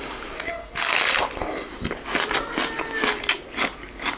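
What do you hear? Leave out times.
Close-up eating sounds.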